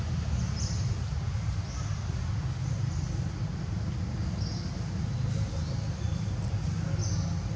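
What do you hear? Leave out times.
Outdoor ambience: a steady low rumble with short, high chirps now and then.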